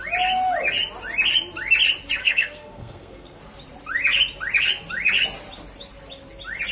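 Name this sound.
bird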